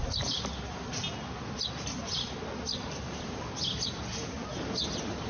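Small bird chirping outdoors: short, high, falling chirps, often in pairs, repeated about every half second.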